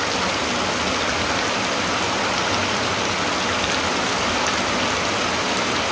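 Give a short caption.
Rain falling steadily, an even hiss that does not let up.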